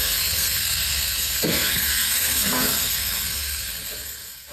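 Steady sizzling hiss of cooking oil frying, with two faint short sounds in the middle, fading out near the end.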